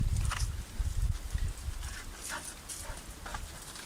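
A dog rummaging under a building: faint short rustles and scuffs among straw and wood. Low rumbling on the microphone through the first second and a half.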